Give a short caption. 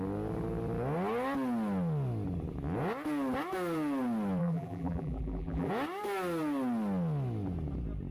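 Kawasaki ZX-6R inline-four revved through an Austin Racing titanium slip-on exhaust: a string of sharp throttle blips, each rising and falling in pitch, several in quick pairs.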